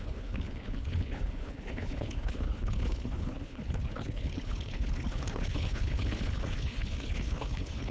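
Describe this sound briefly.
Mountain bike riding over a rough trail: the tyres crunch over the ground and the bike rattles, with many short clicks and knocks over a steady low rumble.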